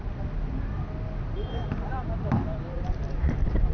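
Outdoor pedestrian ambience: indistinct voices of passers-by over a steady low rumble, with a few sharp taps or knocks, the loudest about two and a half seconds in and two more shortly before the end.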